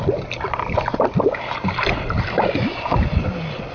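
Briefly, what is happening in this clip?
Small waves lapping and splashing against the hull of a small boat on choppy sea, with irregular short knocks and splashes.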